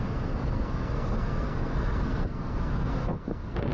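Steady low rumble of a vehicle driving along, heard from inside the cab: engine and tyre noise on the road, with a few short knocks near the end.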